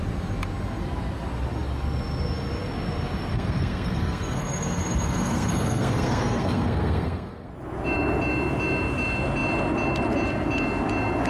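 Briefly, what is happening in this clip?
Bombardier MR-90 electric multiple-unit train rolling past and away along the track, with faint wheel squeals gliding down in pitch.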